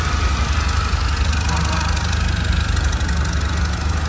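A car engine idling: a steady low rumble.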